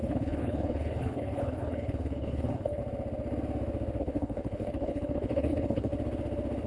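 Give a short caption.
Dual-sport motorcycle engine running steadily at low trail speed, picked up close by the bike's mounted camera.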